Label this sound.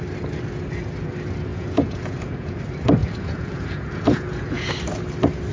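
thump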